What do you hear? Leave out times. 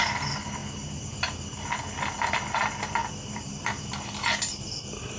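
Hand tools and loose screws on the casing of a Lifan 160cc motorcycle engine being opened up: scattered small metallic clicks and clinks, over the steady chirring of crickets.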